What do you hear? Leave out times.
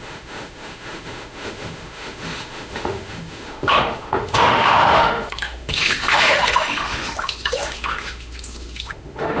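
Water running and splashing onto a wet tiled bathroom floor, with a low hum beneath. It builds.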